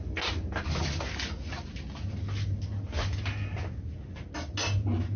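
Scattered knocks and clicks of objects being handled and set down, the sharpest about half a second in and another cluster near the end, over a low rumble.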